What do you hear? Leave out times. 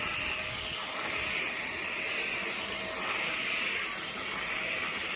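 Handheld corded dust-mite vacuum cleaner running steadily, with a thin high whine over the motor's hiss.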